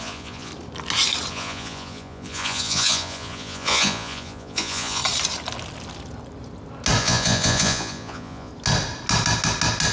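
A spoon stirring shredded cheddar into cooked elbow macaroni in a stainless steel pot: soft, wet scrapes and squelches. In the second half come two quick runs of six or seven sharp clanks each as the spoon strikes the metal pot, the loudest sounds here.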